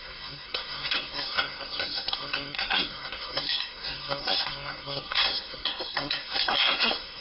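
Irregular light metallic clicks and taps, some in quick little clusters, from the loosened belt-pulley cover on a Fortschritt E930 garden tractor being handled.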